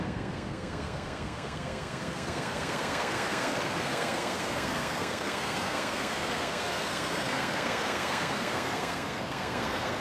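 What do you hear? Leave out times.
Wind buffeting the microphone over water churned by a ship's side launch.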